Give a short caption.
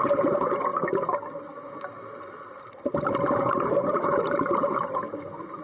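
Scuba diver breathing underwater through a regulator.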